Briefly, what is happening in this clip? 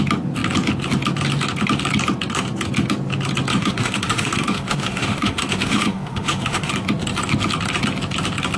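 Fast touch-typing on a WASD 87-key mechanical keyboard with Cherry MX Clear switches fitted with blue O-rings that soften the bottom-out. A dense, continuous run of keystroke clacks with a few brief pauses.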